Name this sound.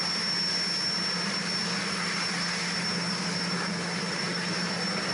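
jet engine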